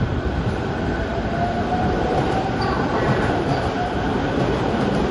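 E231 series 500 commuter electric train pulling out of a station platform: steady rumble and running noise of the cars and wheels, with a faint whine that rises slowly in pitch as it gathers speed.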